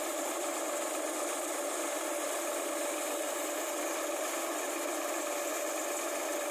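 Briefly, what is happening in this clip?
Sonalika tractor's diesel engine running steadily, driving a thresher while chickpea plants are fed into it.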